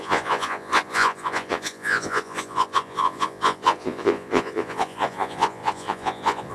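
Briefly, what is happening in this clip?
A person biting and chewing hard, brittle brown sticks close to an earphone microphone.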